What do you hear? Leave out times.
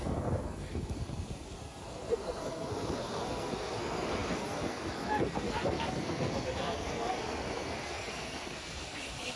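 Ocean surf breaking and washing up the shore, with wind buffeting the microphone.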